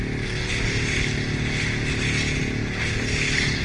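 Small 6.5-horsepower outboard motor running steadily under load, pushing a loaded inflatable dinghy through choppy water, with a hiss of wind and water over it. The narrator judges the motor not strong enough for the chop.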